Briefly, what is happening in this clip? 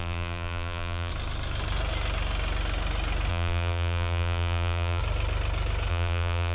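Sonalika DI-35 RX tractor's diesel engine running while the tractor, with a loaded trailer, works to climb out of deep sand.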